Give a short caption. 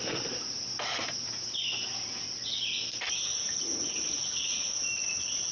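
Steady high-pitched insect trill.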